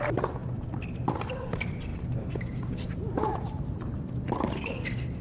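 Tennis rally on a hard court: sharp pops of racquet strings hitting the ball, about one a second, with lighter ball bounces between.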